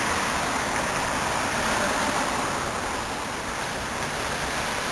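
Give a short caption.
Steady hiss of street traffic noise.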